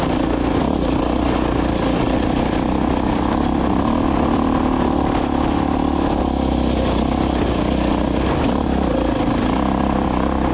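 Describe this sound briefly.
Honda XR650R dirt bike's big single-cylinder four-stroke engine running steadily while riding along.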